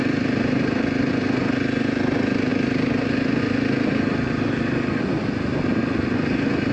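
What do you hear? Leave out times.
Dirt bike engine running steadily while the motorcycle is ridden along a dirt road at a constant pace, the engine note holding even throughout.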